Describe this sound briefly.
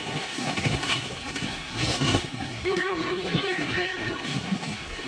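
Moving passenger train running on the track, with steady rumble and wheel clatter.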